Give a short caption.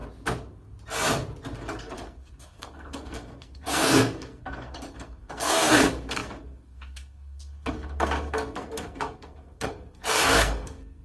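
Cordless drill run in repeated short bursts on the fasteners of a steel tool cart.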